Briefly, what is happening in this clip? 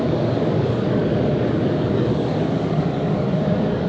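PDQ LaserWash 4000 car wash air dryers blowing on the car: a loud, steady rush of air, heard from inside the car.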